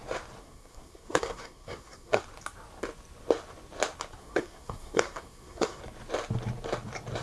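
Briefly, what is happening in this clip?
Close-miked crunchy chewing and biting of crisp biscuit snacks such as Pocky-style stick biscuits, a steady run of sharp crunches. A few dull low thumps come in between.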